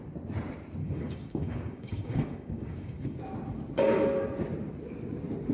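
A horse's hoofbeats cantering on the sand footing of an indoor riding arena. A sudden loud, ringing cry cuts in about four seconds in and fades over about a second.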